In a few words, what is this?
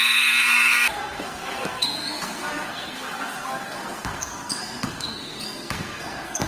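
buzzer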